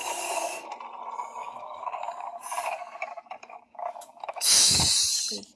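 A person voicing a city bus pulling in: a steady mouth-made engine drone, then a loud hiss just after four seconds in, an imitated air-brake release as the bus stops.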